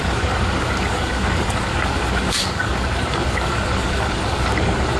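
Pork afritada's tomato sauce bubbling at a simmer in a pan, with small pops throughout and a single sharp click about halfway through.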